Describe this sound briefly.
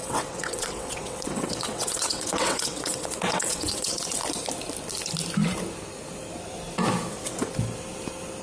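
Steel spoon stirring thick prawn curry gravy in a kadai: irregular clicks and scrapes of the spoon against the pan, with soft wet squelching of the gravy.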